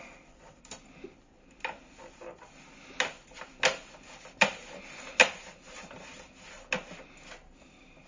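Boilie rolling table at work, rolling dough into bait balls in its grooved channels: a steady rubbing slide with several sharp, irregular knocks as the plates and balls move.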